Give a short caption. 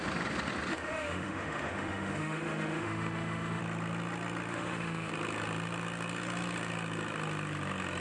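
Antique farm tractors pulling a concrete-block weight sled under load. First a John Deere two-cylinder engine works hard, its note shifting up and down.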